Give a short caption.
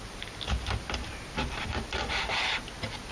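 Kitchen knife cutting young yellowtail (inada) fillets on a wooden cutting board. Faint, scattered taps of the blade on the board come between short slicing and scraping strokes through the flesh.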